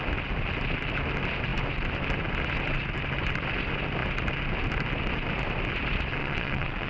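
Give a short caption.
Steady wind rush over the microphone of a camera on a moving motorcycle, with the bike's engine and road noise running faintly underneath.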